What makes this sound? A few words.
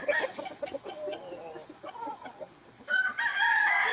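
rooster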